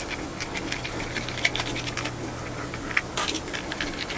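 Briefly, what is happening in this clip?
Light, irregular clicks and scratches of a small screwdriver and small screws working against a 3D-printed plastic watch case as it is taken apart, over a faint steady low hum.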